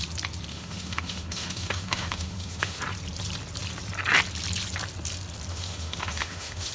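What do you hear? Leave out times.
Water running and splashing, with many scattered knocks and clinks.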